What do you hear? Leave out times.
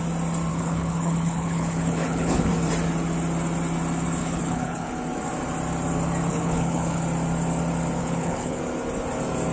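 Steady mechanical hum of a computerized single-head quilting machine running.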